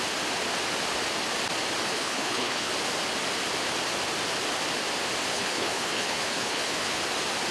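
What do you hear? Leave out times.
Waterfall of about 20 metres in full spring flow, heavy water crashing down with a dense, steady rush.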